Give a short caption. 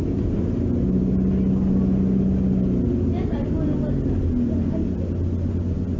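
A bus's engine and drivetrain running under way, heard from inside the passenger saloon, its pitch rising and falling again and again as the bus pulls away and changes speed, over a steady road rumble.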